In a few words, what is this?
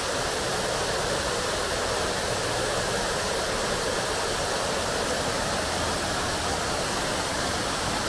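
fountain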